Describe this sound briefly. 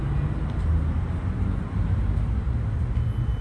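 Steady low rumble of city road traffic, cars and buses running along the avenue.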